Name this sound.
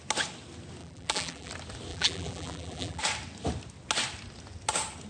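chopping wood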